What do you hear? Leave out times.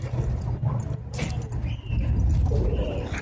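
Dog vocalizing.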